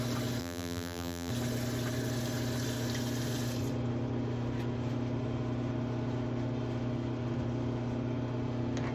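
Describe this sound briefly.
Bathroom exhaust fan running with a steady, loud hum.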